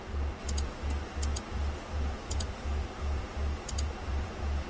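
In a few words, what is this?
computer mouse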